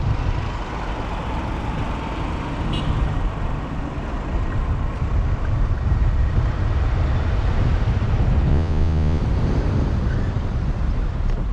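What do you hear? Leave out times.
Steady low rumble of wind on the microphone mixed with road traffic.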